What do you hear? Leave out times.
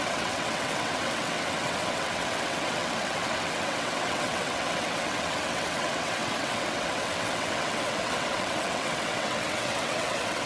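Steady rushing of a mountain stream cascading over boulders, a dense white-water roar.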